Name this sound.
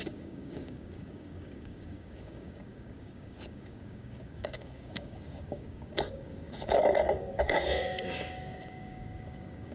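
car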